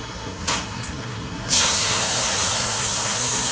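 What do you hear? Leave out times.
Commercial bakery oven running with a steady low hum.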